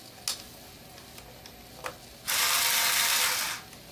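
Black & Decker cordless electric screwdriver whirring once for just over a second, about two and a half seconds in, driving a small screw. A few light clicks of the bit and screws being handled come before it.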